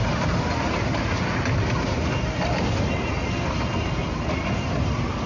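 Small amusement-park ride train's carriages rolling past on the rails and pulling away: a steady low rumble with a few faint wheel clicks.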